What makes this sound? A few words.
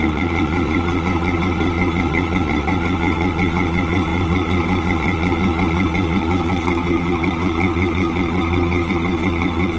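truck engine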